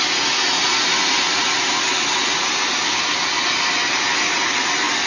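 A band sawmill running through a large hollow teak log, giving a steady, even sawing noise.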